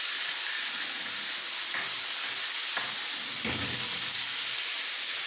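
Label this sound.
frying chicken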